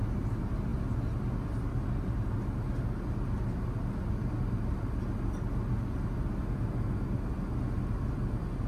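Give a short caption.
Airbus A380 cabin noise in flight: a steady, low, even rumble of engines and airflow heard from inside the passenger cabin.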